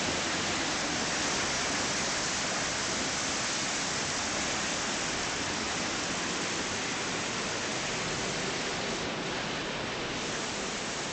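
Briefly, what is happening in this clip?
Hailstorm.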